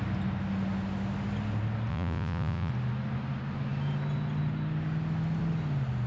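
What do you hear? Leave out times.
Diesel freight locomotives working hard up a grade: a loud, steady low engine drone over a wide hiss.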